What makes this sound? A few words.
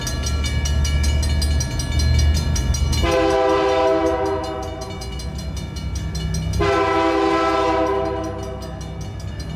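crossing bell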